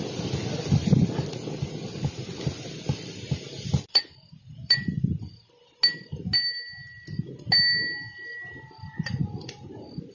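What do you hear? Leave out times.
Roasted peanuts being pounded with a pestle in a small brass pot: repeated dull thuds.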